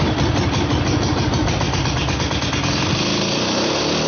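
A small engine running hard with a fast, rough pulsing beat, the high rattle smoothing out about three seconds in.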